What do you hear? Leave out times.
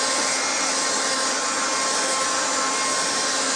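Handheld hair dryer running steadily, a rush of air with a steady whine on top, heating wax rubbed into a jacket so that it melts into the fabric.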